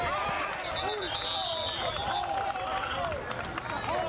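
Outdoor voices of players and onlookers on a football sideline, overlapping calls and chatter with no clear words. About a second in, a thin high tone is held for over a second.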